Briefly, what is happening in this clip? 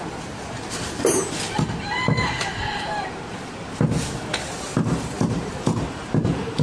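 Heavy butcher's cleaver chopping goat meat on a round wooden log block: a few scattered knocks.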